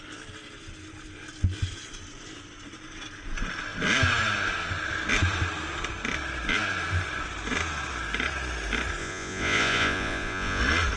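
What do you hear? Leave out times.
Dirt bike engine heard from the rider's own bike.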